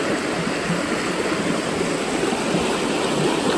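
Shallow creek water running steadily over a rocky cobble bed: an even, constant rush.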